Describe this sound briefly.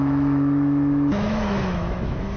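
Land Rover Defender P400's 3-litre turbocharged inline-six running through a QuickSilver performance exhaust while the car drives.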